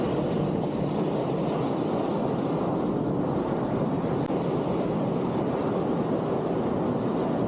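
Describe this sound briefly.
Ocean surf breaking and washing up the sand at the water's edge, a loud steady rush that swells and eases.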